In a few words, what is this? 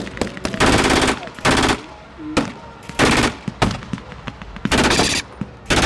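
machine gun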